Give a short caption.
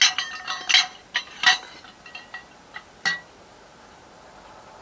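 A homemade sliding hammer striking a steel pepper-support pipe to drive it into the ground.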